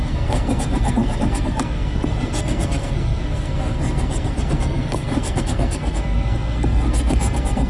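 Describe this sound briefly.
A large metal coin scraping the coating off a scratch-off lottery ticket in many short, quick strokes, over a steady low rumble.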